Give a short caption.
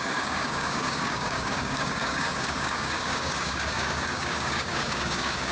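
Steam traction engine running on the move: a steady mechanical clatter and steam exhaust noise.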